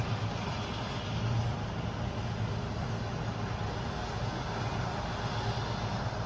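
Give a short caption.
Vishal 435 combine harvester running steadily while it cuts wheat: an even engine drone with a low hum underneath and a spread of machine noise above it.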